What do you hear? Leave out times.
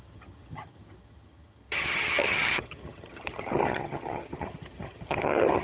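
Terrier pups scrambling over a pile of dead branches.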